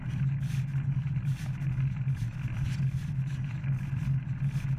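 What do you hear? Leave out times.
Bicycle riding along a paved path, picked up by a camera worn on the rider: a steady low rumble of wind and ride vibration on the microphone, with frequent small rattling clicks.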